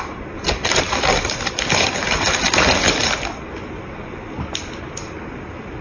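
Plastic snap-link fidget chain being bent and twisted, its links ratcheting in a rapid run of clicks for about three seconds, then a couple of single clicks.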